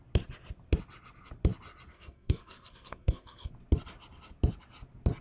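Stylus writing on a tablet: the tip taps down sharply about eight times, roughly every two-thirds of a second, with soft scratching of the pen strokes in between.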